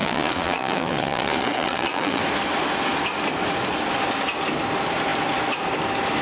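French-fries processing line machinery running: electric gear motors driving stainless mesh-belt conveyors, a loud, steady mechanical din with small rattling clicks and a thin steady whine that comes in under half a second in.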